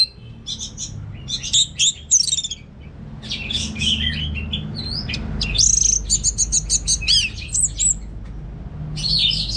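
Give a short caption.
Orange-headed thrush singing: a continuous run of quick, varied phrases of whistles and chatter, many sliding up and down in pitch, separated by brief pauses.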